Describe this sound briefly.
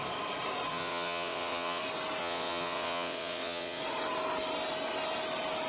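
Parkside wet-and-dry vacuum cleaner switched on.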